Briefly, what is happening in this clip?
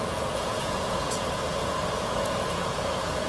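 Steady kitchen drone, with a few faint clicks scattered through it.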